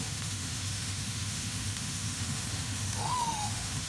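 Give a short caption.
Green beans frying in oil in a skillet, a steady sizzle over a low hum.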